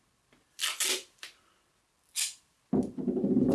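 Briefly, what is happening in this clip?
Gaffer's tape being torn and pulled from the roll: two short ripping sounds.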